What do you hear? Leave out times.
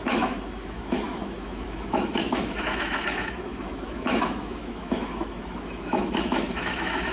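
Wire harness spot tape wrapping machine cycling.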